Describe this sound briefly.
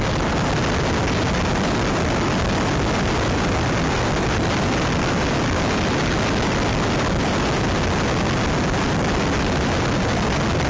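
Loud, steady rush of wind buffeting the microphone and tyres rolling on tarmac, heard on board a Greenpower single-seat electric race car travelling at speed.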